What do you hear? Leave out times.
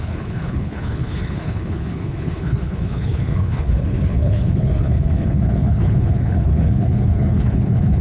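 Airliner's turbofan engines spooling up to takeoff power, heard inside the cabin.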